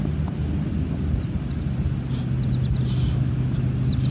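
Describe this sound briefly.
A steady low mechanical drone with faint bird chirps over it. A few short, sharp knocks stand out.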